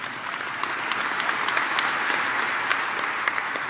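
Audience applauding, a faint patter of many hands clapping that swells over the first couple of seconds and eases off slightly toward the end.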